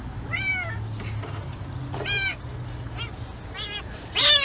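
Kitten meowing repeatedly, about five cries, each rising then falling in pitch, the last and loudest near the end. These are the distress calls of a kitten trapped in a car's engine compartment.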